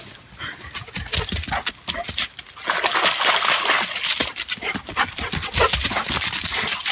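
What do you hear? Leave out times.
Footsteps crunching and scuffing on dry leaf litter and a rocky trail, with a dog moving about close by.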